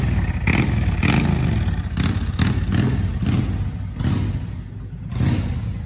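Honda VTX 1300C's V-twin running through long drag-style exhaust pipes, with the throttle blipped repeatedly in short, uneven surges.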